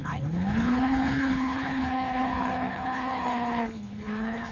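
Side-by-side UTV engine revving hard: it climbs steeply about half a second in and holds at high revs under load for about three seconds, then drops back near the end.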